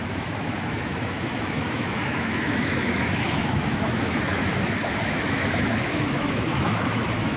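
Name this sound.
traffic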